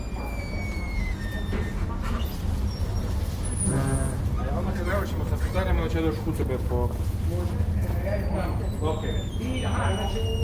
Düsseldorf, Heinrich Heine Allee, Kaufhof, door - düsseldorf, heinrich heine allee, kaufhof, door
the sounding entrance door of the old kaufhof building - some passengers and shoppers passing by
soundmap d - social ambiences and topographic field recordings